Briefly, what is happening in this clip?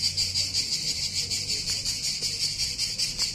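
A steady, high-pitched chorus of insects chirring in a fast, even pulse.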